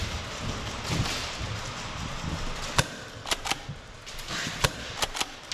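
Airsoft guns firing: sharp single snaps over a noisy background, the first loud one about halfway through, then half a dozen more in quick succession near the end.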